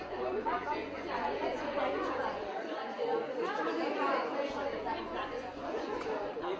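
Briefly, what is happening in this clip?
A woman talking, with the chatter of a crowd behind her.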